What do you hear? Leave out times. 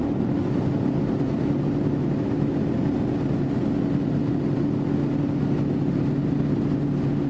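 Quest Kodiak's single turboprop engine and propeller running at takeoff power, a loud steady propeller hum over rushing air, heard from inside the cabin as the plane rolls and lifts off.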